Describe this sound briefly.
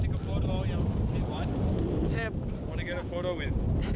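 Mountain-top wind buffeting the microphone, a loud steady low rumble that runs under voices talking at intervals.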